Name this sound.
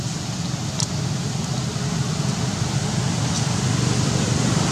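vehicle engine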